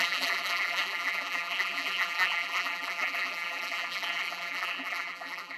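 Audience applauding, starting suddenly and dying away near the end.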